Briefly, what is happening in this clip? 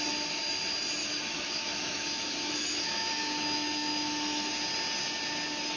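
CNC router with a tilted saw-blade head cutting a white-faced panel, the saw spindle and dust extraction running steadily and loudly. A humming tone within the noise wavers on and off unevenly as the head moves through the cut.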